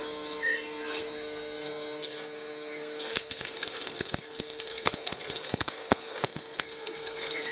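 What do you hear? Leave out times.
Electric arc welding with stick electrodes.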